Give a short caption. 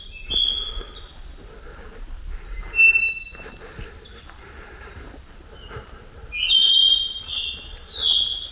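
Forest ambience: an insect buzzing steadily at a high pitch.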